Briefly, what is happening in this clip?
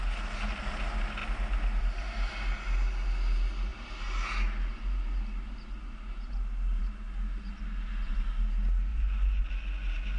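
Smart car driving along a country road: steady engine and tyre noise under a heavy low wind rumble on the exterior camera's microphone.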